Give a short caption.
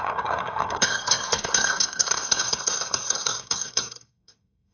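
Marbles clicking one at a time as they are set onto a wooden wave-shaped slope.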